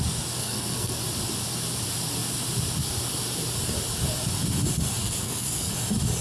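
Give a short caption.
Steady hiss with a low hum under it while a soldering iron melts solder onto a cracked joint of a PGM-FI main relay's circuit board, with a few light knocks from handling.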